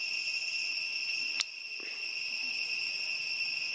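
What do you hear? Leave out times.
Steady, shrill insect chorus holding one high pitch without a break.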